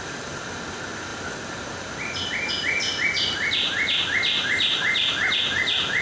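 A songbird singing a fast series of repeated two-part notes, about three a second, starting about two seconds in, growing louder and cutting off abruptly at the end, over a faint steady outdoor background.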